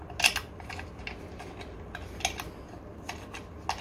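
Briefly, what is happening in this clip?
Hand tools and small metal parts clinking and knocking during scooter repair work: scattered separate clicks and taps.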